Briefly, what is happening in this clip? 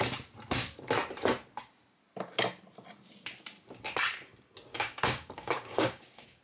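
MEC 600 Junior shotshell reloading press being worked through its stations to star-crimp shotshells: repeated clusters of metal clicks and clanks from the handle and shells, with short pauses between strokes.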